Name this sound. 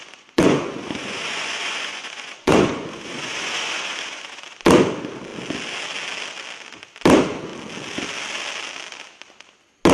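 fireworks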